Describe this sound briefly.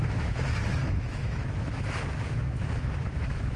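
Strong wind buffeting the microphone over the rush and splash of water along a sailing trimaran's hulls as it sails fast in a breeze, with frequent short splashes.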